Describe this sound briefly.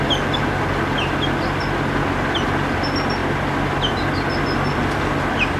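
Young chicken peeping.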